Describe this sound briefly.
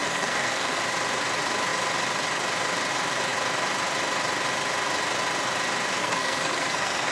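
A steady mechanical whirring hiss with a faint even hum, holding level throughout.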